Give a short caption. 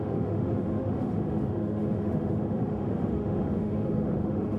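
Steady cabin noise of an airliner in flight, heard from inside the cabin: the engines' drone and the rush of air, with a faint low hum running through it.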